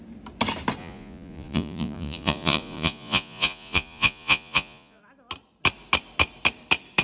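Hammer beating on an M5 stud freshly welded onto galvanized steel tube: about twenty sharp metal-on-metal blows, mostly about four a second, with a short pause midway, stopping near the end. This is a hammer test of the capacitor-discharge stud weld's strength.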